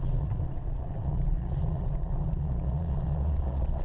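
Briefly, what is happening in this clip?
Car engine and tyres heard from inside the cabin while driving on the ice: the engine drones at low speed, its pitch rising and falling as the driver accelerates and eases off, over a steady rumble of the tyres.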